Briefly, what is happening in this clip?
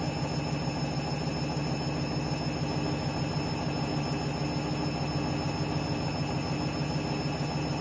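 Candy Grand'O Vita front-loading washing machine spinning steadily at about 400 rpm with a bulky duvet load that is a bit out of balance, a constant motor and drum hum with no change in speed.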